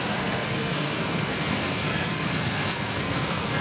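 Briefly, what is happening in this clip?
Horn of a GE U11B diesel locomotive blowing three long blasts, a chord of several notes.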